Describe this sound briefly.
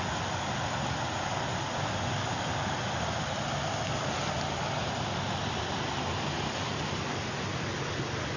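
Creek water rushing over rocky riffles: a steady, unbroken rush of running water.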